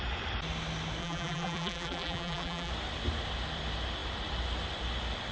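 Butane hot-air soldering tool hissing steadily from its blower tip as it heats a solder-seal heat-shrink connector.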